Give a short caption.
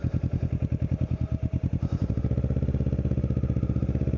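Kawasaki Ninja 650R's parallel-twin engine running at low revs.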